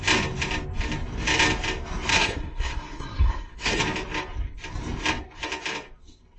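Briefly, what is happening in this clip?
Shop fittings and building rattling and creaking as they shake in a strong earthquake.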